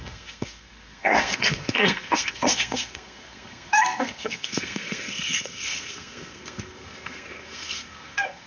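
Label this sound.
puppy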